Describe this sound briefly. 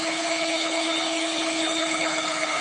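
Electric meat grinder running steadily with a kibbeh attachment, its motor whining at one steady pitch while it extrudes a hollow tube of bulgur dough for içli köfte shells.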